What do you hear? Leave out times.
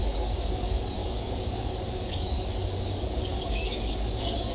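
Steady low background hum and hiss.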